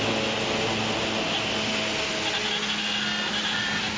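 Light aircraft's piston engine and propeller droning steadily, with airflow rushing past the cabin, heard from inside the cockpit during the landing.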